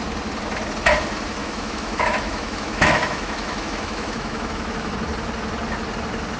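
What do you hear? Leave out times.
Fire truck engine idling steadily.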